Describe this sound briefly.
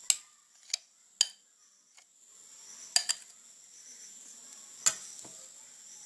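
Metal spoon clinking and scraping against a bowl as thick chocolate cake batter is scraped out of it: about ten sharp, irregular clinks over a faint steady hiss.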